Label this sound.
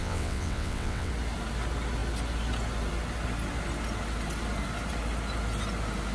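diesel engine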